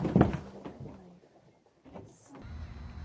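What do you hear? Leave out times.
Thumps and a short voice sound as a woman tips out of a headstand and falls onto a carpeted floor. After the cut, open-air background noise comes in.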